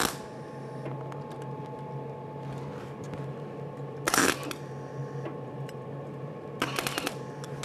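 MIG welder arc crackling in short bursts on thin sheet steel butted with a gap: one burst ends just after the start, then two more short bursts about three and a half and six and a half seconds in, with a steady low hum between them. Welding across the unbacked gap, the arc blows right through the sheet metal.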